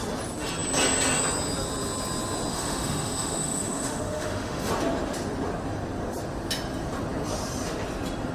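Car assembly-line machinery running with a steady mechanical hiss and whir. A brief high metallic squeal comes about a second in, and a few sharp clicks come later.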